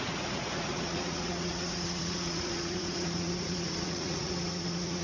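Portable screening plant running: a loud, steady machine drone with a steady high whine over it.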